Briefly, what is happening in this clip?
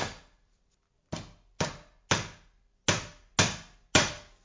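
Small hammer tapping iron upholstery nails into the metal ring at the top of an umbrella, pinning the loose ring to the shaft. It comes as light, sharp taps in groups.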